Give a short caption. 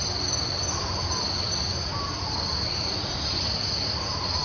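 A steady insect chorus.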